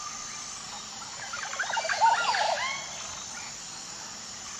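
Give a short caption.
Birds calling in a nature soundscape: repeated short rapid trills and whistled notes.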